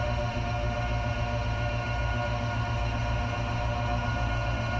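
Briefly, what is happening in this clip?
Steady electrical mains hum with a buzzing edge, unchanging throughout. It stands for current passing through test-lead electrodes pushed into a raw egg to fry it.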